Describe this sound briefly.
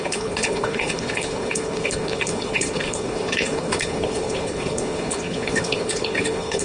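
Mother cat licking and grooming her newborn kittens.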